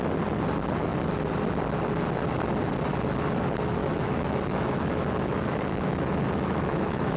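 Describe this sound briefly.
Car cruising at speed, heard from inside the cabin: a steady engine drone at an even pitch over continuous road and wind noise.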